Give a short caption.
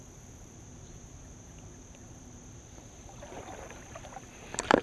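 Low steady outdoor background with a faint, even insect hum.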